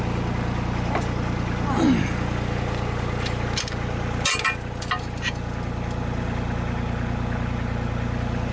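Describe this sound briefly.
Mini excavator's 25 horsepower Perkins diesel engine idling steadily, with scattered sharp metal clinks from the bucket coupler and pins being worked on.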